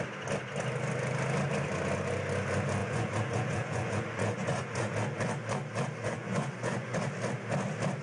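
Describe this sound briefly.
Diesel engines of two John Deere pulling tractors running loudly together with a dense, rough pulse.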